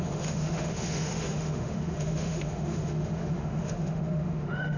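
Black plastic mushroom grow bag crinkling and rustling in scattered small ticks as hands press it and pull oyster mushrooms off, over a steady low hum. Two short squeaky chirps come near the end.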